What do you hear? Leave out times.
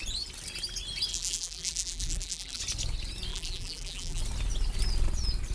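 A flock of goldfinches twittering continuously while they bathe, with splashing and wing-fluttering in shallow water that gives a few louder bursts.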